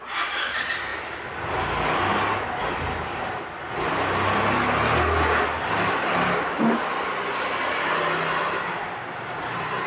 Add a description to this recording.
place: Where I live with my wife, people here is nice; the main street 大埔路(Da-pu Rd.) have most stores which provide our living, includes post office and 7-11. But the site I take this recording, which is my rented house, doesn't have any stores in the community, and very, very quiet, that you can heard it from the recording I take. recording: Don't have much sounds, except someone is ready to drive and argue with his wife's door slang of the car, or riding on the motorcycle which is popular down here(Taiwan). situation: A carless morning, and it's just few people outside go for job or school, most of the people nearby is staying home doing their business, which is sleep taking, house work doing, or net-surfing through the smart phone.